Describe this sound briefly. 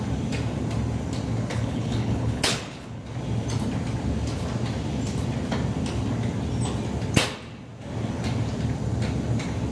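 Refurbished Simonazzi rotary bottle filler running under test: a steady machine hum with many light clicks from its moving parts.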